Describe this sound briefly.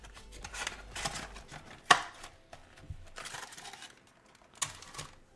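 A cardboard trading-card blaster box being torn open by hand and its foil packs pulled out.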